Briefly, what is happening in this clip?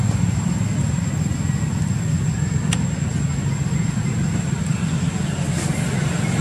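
Steady low background rumble, with a thin high steady tone over it and a few faint clicks.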